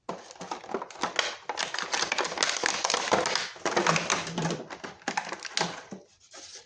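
Clear plastic blister packaging being handled and flexed, giving a dense run of rapid crackling clicks. The crackling starts about half a second in and dies away near the end.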